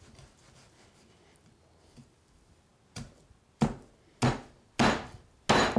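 Meat cleaver chopping through a breast of baby lamb between the ribs and striking a wooden cutting board: five sharp chops about half a second apart, starting a little past halfway.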